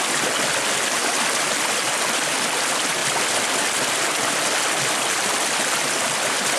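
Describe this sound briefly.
Shallow rocky stream flowing steadily, the water rushing and splashing over a small cascade of stones in an even, unbroken sound.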